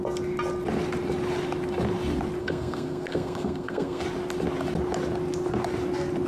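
A spatula and bowl clinking and tapping against a large stainless steel mixing bowl as melted chocolate is poured into cake batter and stirred in, with scattered light taps throughout and the sharpest knock near the start. A steady hum runs underneath.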